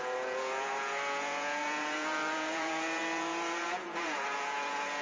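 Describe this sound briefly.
Onboard, in-cabin sound of a 1999 Porsche 996 Carrera race car's flat-six engine under hard driving.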